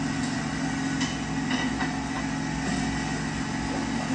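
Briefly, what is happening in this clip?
Outrigger boat's engine running with a steady low drone, with a few faint knocks over it.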